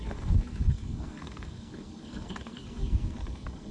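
Irregular low thumps and rumble, loudest about half a second and a second in and again near three seconds, with a few faint short chirps higher up.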